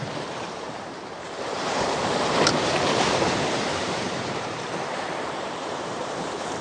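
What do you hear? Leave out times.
Sea waves breaking and washing over the shore rocks.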